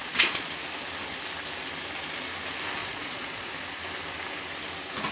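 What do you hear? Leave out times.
Steady hiss from a pan of dal and leafy greens cooking on a gas stove.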